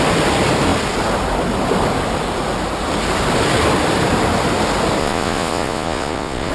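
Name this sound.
surf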